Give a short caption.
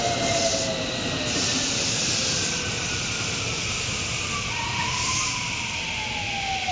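JR West electric commuter train running into a station platform with steady rumble and rail noise.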